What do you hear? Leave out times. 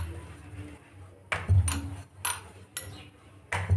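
Wooden rolling pin rolling out a methi paratha on a round wooden board.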